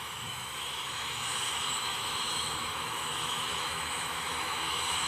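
ATR 72-600's Pratt & Whitney PW127-series turboprop engines running after start: a steady high whine over a broad hiss, growing a little louder about a second in.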